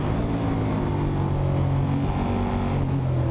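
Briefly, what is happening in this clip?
Ducati Monster 1200's L-twin engine pulling hard through the gears: its pitch climbs under throttle and drops back at each upshift, over and over.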